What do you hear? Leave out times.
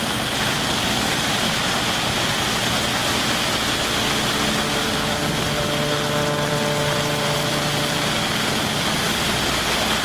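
Snow-making machine blowing crushed ice through a wide flexible hose: a steady engine-and-blower rush with a strong high hiss.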